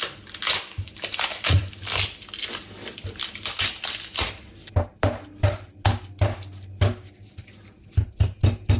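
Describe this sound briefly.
A chef's knife cutting a mulloway on a cutting board: scattered sharp clicks and knocks of the blade and fish against the board.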